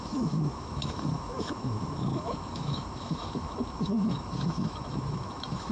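Red foxes feeding at close range, with an irregular run of low grumbling sounds and a few sharp crunchy clicks as they jostle over the dry food, one low vocal sound standing out about four seconds in.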